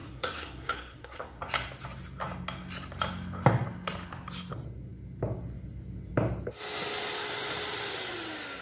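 A spatula scraping and tapping against a glass bowl while melted chocolate is folded into whipped cream: a run of light, irregular clicks and scrapes. About seven seconds in these give way to a steady hiss that slowly fades.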